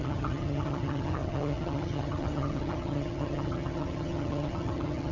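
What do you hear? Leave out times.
Aquarium air pump and filter running: a steady hum with small irregular bubbling and trickling of water.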